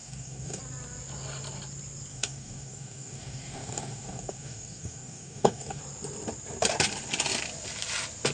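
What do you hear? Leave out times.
Insects droning in a steady high band.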